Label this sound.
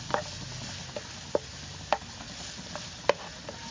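frying food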